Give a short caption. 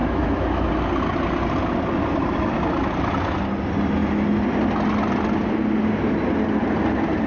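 Class 37 diesel-electric locomotive with its English Electric V12 diesel engine running under power as it passes at close range, a loud, steady diesel engine sound.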